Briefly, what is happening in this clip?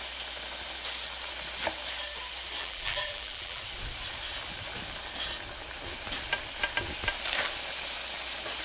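Steady hiss of a hot griddle frying.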